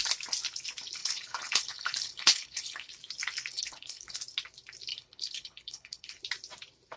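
Fried onions and whole dried red chillies sizzling and crackling in hot oil for a tempering (baghar). The sizzle is dense for the first couple of seconds, then thins to scattered pops.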